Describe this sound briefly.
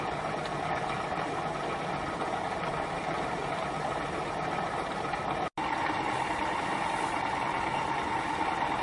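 Small home-built gamma-type Stirling engine running steadily: the moving pistons, connecting rods and brass flywheel make a continuous mechanical running sound.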